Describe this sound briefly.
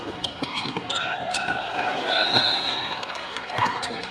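Basketball game sound in a gymnasium: a crowd of many voices talking and calling out, with a basketball bouncing on the hardwood court among them.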